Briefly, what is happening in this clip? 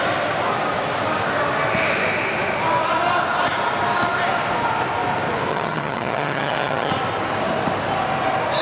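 Basketball game noise in a gym hall: a ball bouncing on the court amid players' and spectators' voices.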